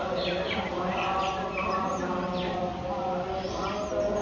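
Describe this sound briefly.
Many small birds chirping in quick, repeated falling notes, over a steady background of voices chanting in long held tones.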